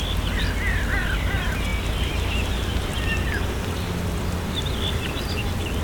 seems the crows became a bit nervous about the recordist's presence.
(SD702, Audio Technica BP4025)
Storkau, Germany, 19 May